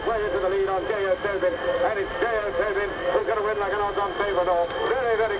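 Horse-race radio commentary: a man's voice calling the closing stages of a race in quick, unbroken speech, on an old radio recording.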